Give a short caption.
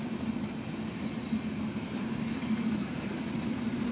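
Bangladesh Railway intercity express passing at speed: the diesel locomotive and a long rake of passenger coaches make a steady rumble of wheels on rails.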